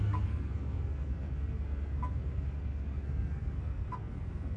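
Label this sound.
vehicle engine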